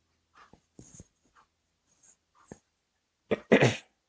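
A person sneezing once, sharply, about three and a half seconds in, after a few faint mouth clicks.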